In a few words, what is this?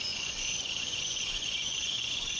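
insects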